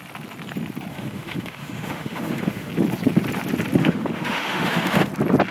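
Mountain bike rolling downhill over loose gravel and rocks: tyres crunching and the bike rattling over bumps, with wind buffeting the microphone. It grows louder in the second half.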